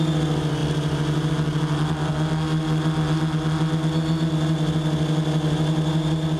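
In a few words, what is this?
drone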